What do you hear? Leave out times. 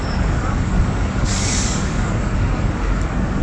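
City traffic: a steady low rumble of vehicles.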